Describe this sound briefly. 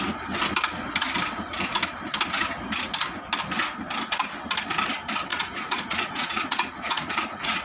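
Desi atta chakki, a stone flour mill driven by an old diesel engine, running steadily with a rapid, even clatter.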